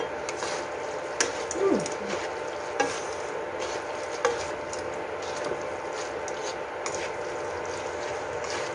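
Pasta being tossed and stirred in a nonstick wok with tongs and a silicone spatula, the food sizzling gently, with a few light clicks of the utensils against the pan.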